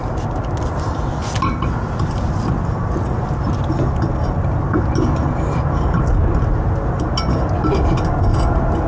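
Steel car wheel being fitted onto the hub studs: one sharp metallic clank about a second in, then light scattered metallic clinks and taps as the wheel is worked into place, over a low steady background rumble.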